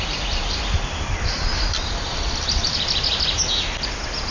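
Small birds chirping in quick, repeated short notes over a steady low rumble, with one brief click about two seconds in.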